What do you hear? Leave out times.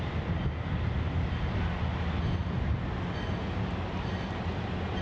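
Diesel locomotive and train running with a steady low engine rumble.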